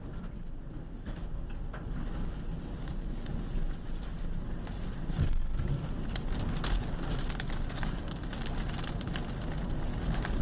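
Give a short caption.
Tornado-storm wind buffeting a parked car, heard from inside through the dash cam, with rain and debris pelting the body and glass in a constant patter of sharp hits.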